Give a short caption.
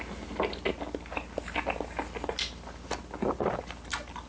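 Close-miked eating.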